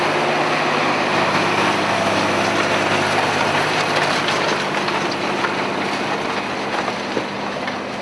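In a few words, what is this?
tractor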